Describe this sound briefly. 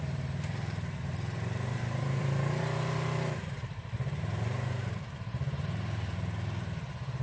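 ATV engine running at low speed, its pitch rising and falling as the throttle is worked on and off over rocks.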